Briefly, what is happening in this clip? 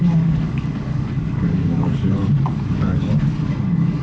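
Indistinct murmur of other people talking in a dining room over steady room noise.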